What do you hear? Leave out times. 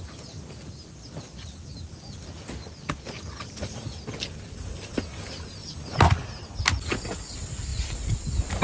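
Chopping blows into wood.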